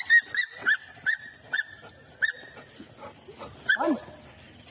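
Belgian Malinois whimpering during a mating: a string of short, high whines coming quickly, then a louder cry that falls in pitch about four seconds in.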